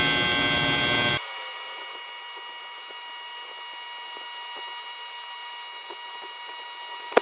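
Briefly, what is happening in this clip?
Steady background hum.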